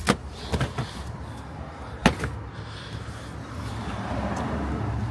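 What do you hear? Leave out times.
Rear seat of an SUV being folded down.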